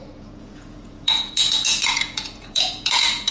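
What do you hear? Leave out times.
Kitchen utensils clinking and scraping against a glass mixing bowl and dishes, in irregular clusters of short clatter. A faint steady hum runs beneath.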